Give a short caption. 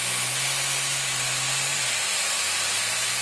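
Petrol chainsaw running continuously as it carves into a log.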